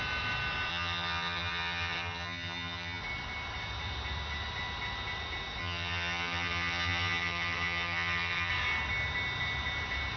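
Model diesel locomotive running on a model railway layout: a steady whine of several high tones, louder near the start and again in the second half, over a low rumble of wheels on the track.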